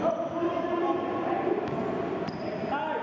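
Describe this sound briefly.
Basketballs bouncing on a gym court, with voices in the background and a few short high-pitched squeaks.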